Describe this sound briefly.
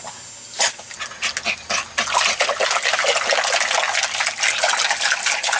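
A Yorkshire terrier pawing and splashing water in a plastic bucket, in rapid, continuous splashes.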